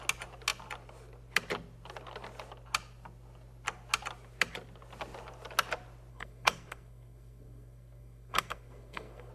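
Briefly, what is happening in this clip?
Computer keyboard keys pressed one at a time and in short quick runs, separate clacks with pauses between them, as menu choices are made, over a steady low hum.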